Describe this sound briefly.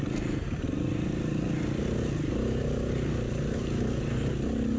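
Dirt bike engine revving up and down with the throttle as it crawls over rocks and roots.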